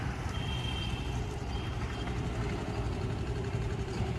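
A motor vehicle engine idling steadily, a constant low rumble.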